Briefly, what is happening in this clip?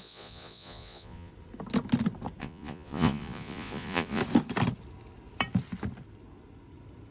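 Insects droning steadily at a high pitch.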